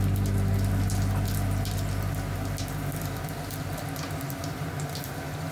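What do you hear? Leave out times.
Gyoza frying in a shallow layer of oil over medium heat, a steady sizzle with fine crackles and spits as the skins brown.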